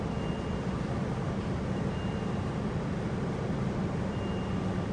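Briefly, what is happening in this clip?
Interior of a 2009 New Flyer DE40LF diesel-electric hybrid city bus in motion: its drivetrain runs with a steady low hum and a higher whine, amid cabin rattles and a few sharp knocks.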